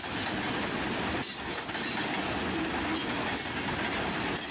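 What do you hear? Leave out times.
Freight train of tank cars rolling past at speed over a grade crossing.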